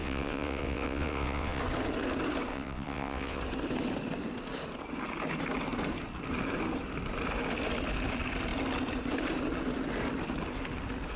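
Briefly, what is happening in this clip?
Hardtail mountain bike riding down a dirt trail: a steady rumble of the knobbly tyres rolling over the ground, broken by frequent knocks and rattles as the rigid frame jolts over bumps.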